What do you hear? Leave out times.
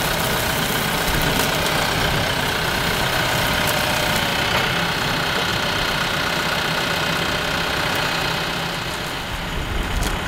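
TYM T654 tractor's diesel engine running.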